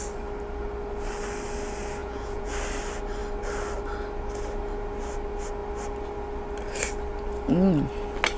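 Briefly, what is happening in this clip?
Close-up eating sounds: several breathy puffs of blowing on a hot piece of kimchi from the stew.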